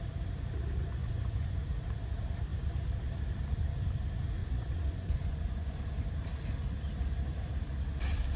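A steady low outdoor rumble with faint steady tones above it. Near the end come a few quick crisp snaps and rustles as water morning glory stems are cut with a knife.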